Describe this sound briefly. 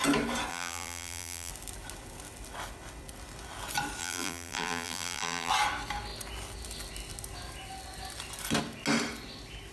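Egg-and-cheese bread sandwich frying in a nonstick pan with a faint sizzle. A metal spatula and a wooden utensil knock and scrape against the pan at irregular moments as the sandwich is pressed and flipped.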